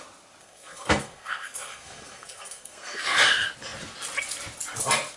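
Dog-like whimpering cries, two longer ones in the second half, after a single sharp knock about a second in.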